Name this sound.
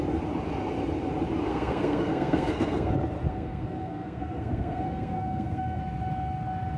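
commuter train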